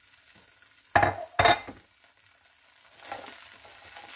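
Two short, loud bursts about one and a half seconds in, then broccoli florets sizzling in a hot nonstick skillet as a spatula stirs them, the hiss building from about three seconds in.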